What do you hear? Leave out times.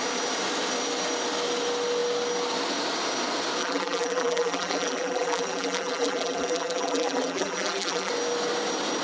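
Hoover PowerScrub XL Pet upright carpet cleaner running steadily as it scrubs and extracts carpet. Its motor holds one steady tone over a constant rushing suction noise.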